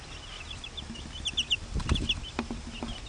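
Two-week-old chicks peeping: short, high, falling chirps repeated in quick little runs. A few soft knocks come about halfway through.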